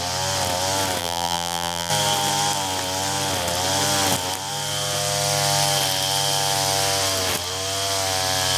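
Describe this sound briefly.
Gas-powered string trimmer running at high throttle.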